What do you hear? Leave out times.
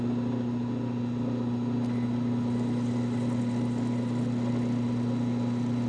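Craftex CX-series mill-drill running steadily with a low, even hum while a twist drill bores a pilot hole through a mild-steel ring; it is cutting cleanly.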